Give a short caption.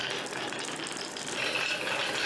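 Many glass marbles rolling and clattering down wooden marble-run tracks and clicking against one another, a dense continuous rattle.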